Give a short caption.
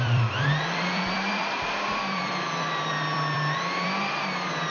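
Bort BES-450 random orbital sander running free with no load.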